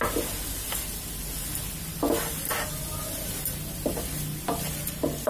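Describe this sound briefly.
Wooden spatula stirring and scraping a thick amla and jaggery paste in a pan over the heat, with irregular knocks of the spatula against the pan and a low sizzle from the cooking paste.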